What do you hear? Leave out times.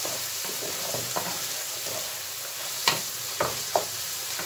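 Diced chicken breast and onions sizzling in oil in a frying pan while a wooden spoon stirs them, knocking and scraping against the pan.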